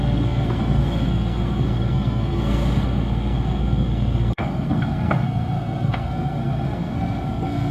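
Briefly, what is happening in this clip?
Kubota compact excavator's diesel engine running steadily under load as it digs, with the hydraulics working and a few sharp knocks.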